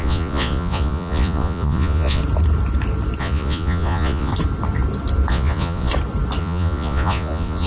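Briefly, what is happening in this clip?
A mameshiba puppy about ten weeks old eating kibble softened in hot water from a bowl: steady wet chewing and lapping, with a dense run of small irregular clicks from teeth and food.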